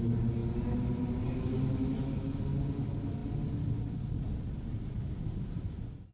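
Dense traffic of cars and motorbikes in a jam: a steady rumble with a low engine hum running through it.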